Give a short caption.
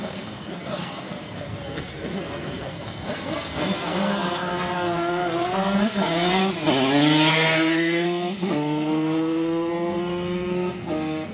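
Crowd babble.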